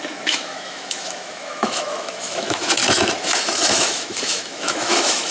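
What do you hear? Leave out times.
Utility knife blade slitting packing tape on a cardboard box.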